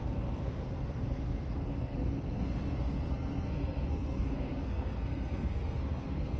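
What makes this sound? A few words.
vehicle interior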